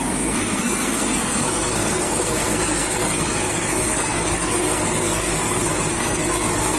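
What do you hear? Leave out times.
John Deere combine harvester running under load while threshing mustard, its engine and threshing works making a steady mechanical din.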